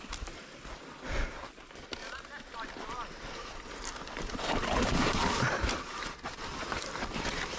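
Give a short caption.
Mountain bike riding down a rough dirt trail: the tyres rumble and the bike rattles and knocks irregularly over bumps. A thin high-pitched buzz comes and goes.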